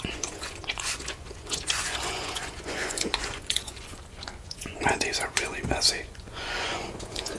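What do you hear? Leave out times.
Close-miked biting and chewing of a nori-wrapped sushi burrito: wet mouth sounds with scattered sharp clicks and crunches throughout.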